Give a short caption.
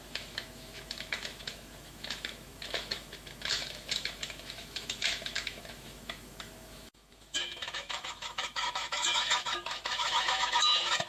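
Cocoa powder being sifted through a metal mesh sieve into a steel saucepan.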